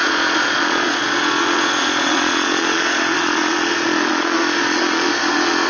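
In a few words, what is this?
drum sander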